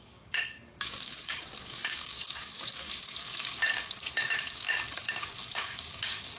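Sliced onions going into hot cooking oil in an aluminium pot: after a brief clink, a loud sizzle starts suddenly about half a second in and keeps going, with a metal spoon clicking and scraping against the pot as the onions are sautéed.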